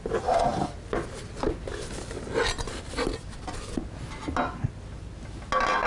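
Kitchen utensils and a baking dish knocking and clattering on a countertop and cutting board: a string of separate light knocks, then a louder clatter about five and a half seconds in as the dish is moved.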